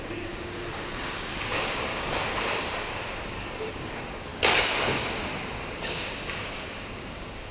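Ice hockey practice: skate blades scraping on the ice and one sharp crack of a hockey puck being hit about four and a half seconds in, with a few lighter stick or puck clicks, over the steady low hum of a large indoor rink.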